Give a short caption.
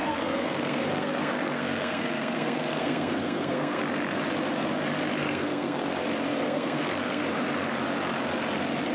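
Several quarter midget race cars' small single-cylinder Honda GX160 engines running at racing speed together, a loud steady buzzing drone.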